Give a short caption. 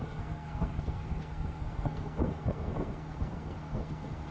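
Sailboat's auxiliary engine running steadily while motoring.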